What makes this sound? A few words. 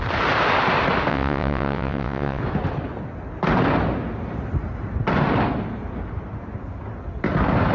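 fireworks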